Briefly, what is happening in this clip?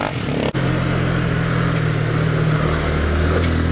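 Small single-cylinder mini motorcycle engines being ridden hard off-road, the pitch rising and falling as the throttle is worked and the gears change.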